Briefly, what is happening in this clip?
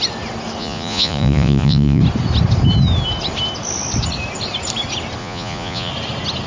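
Outdoor field ambience with many short bird chirps over a steady high background hum.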